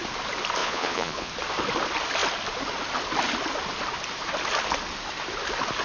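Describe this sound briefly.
Several people wading through shin-deep floodwater.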